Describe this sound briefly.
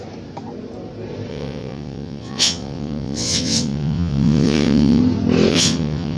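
Spring-loaded desoldering pump (solder sucker) firing with sharp clicks, about a dozen at irregular intervals, as solder is sucked from the volume-control joints. A low engine drone rises and falls in the background.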